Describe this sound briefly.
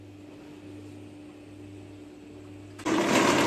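A few clicks and knocks as the blender jar's lid is fitted and the jar set on its base.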